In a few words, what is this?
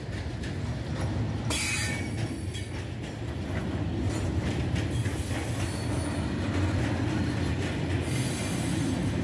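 freight train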